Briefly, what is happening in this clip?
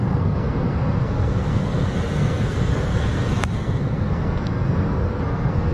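Steady roar of a large waterfall, Niagara's Horseshoe Falls, mixed with wind buffeting the microphone.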